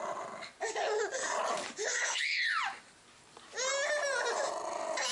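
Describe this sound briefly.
A small dog growling in a playful tug-of-war over a towel, with a baby squealing and babbling.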